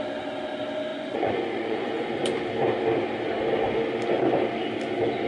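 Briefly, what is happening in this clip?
Train running noise inside a compartment of the Sunrise Izumo sleeper train as it moves: a steady hum and rumble.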